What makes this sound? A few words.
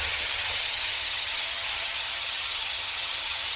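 angle grinder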